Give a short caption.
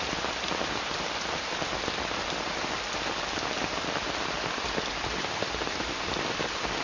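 Heavy rain falling steadily on foliage and a wet paved path, a dense, even patter of drops.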